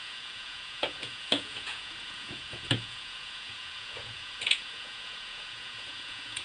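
A few sharp knocks and clicks as a Daisy Powerline 880 air rifle's plastic stock and receiver and a screwdriver are handled and set down on a table. The loudest knock comes about two and a half seconds in. A steady hiss runs underneath.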